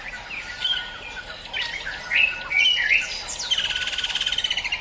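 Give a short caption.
Many wild birds chirping and calling at once, with a few louder trilled phrases.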